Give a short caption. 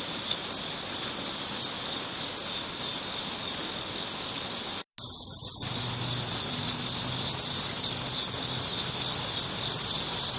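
Steady high-pitched chorus of insects trilling.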